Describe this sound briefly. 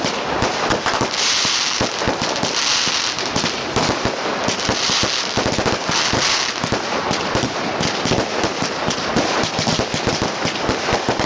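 Consumer fireworks cakes firing a continuous barrage: a dense run of shots launching from the tubes and bursting overhead.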